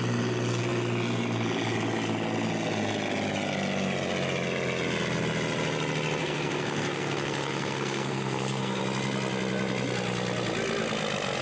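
Volvo FH16 pulling truck's straight-six diesel running hard at full throttle, dragging the sled on a full pull. Its low drone drops away about a second before the end as the throttle comes off.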